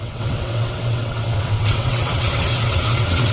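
Chopped onions and spice sizzling in hot oil in a stainless steel saucepan, growing louder about one and a half seconds in. A low steady hum runs underneath.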